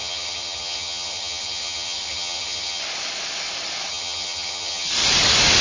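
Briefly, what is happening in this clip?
LMS Jubilee class 4-6-0 steam locomotive 45596 Bahamas starting away with its train. First comes a steady hiss of steam.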